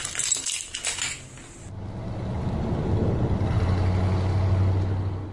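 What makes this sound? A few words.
keys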